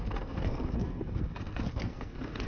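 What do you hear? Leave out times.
Mountain bike riding fast down a dirt trail: wind buffeting the camera microphone and tyre rumble, with frequent sharp clicks and rattles from the bike over the rough ground.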